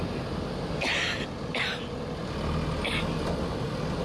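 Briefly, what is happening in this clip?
JCB 3DX Super backhoe loader's diesel engine running steadily as the machine works in mud.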